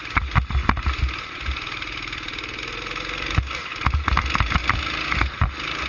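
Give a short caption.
Go-kart engine running through a lap on the track, heard from on board the kart, its pitch rising in places under acceleration. Wind buffets the microphone in repeated low rumbling surges, and many short knocks come through the chassis.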